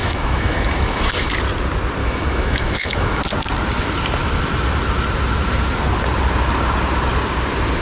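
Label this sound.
wind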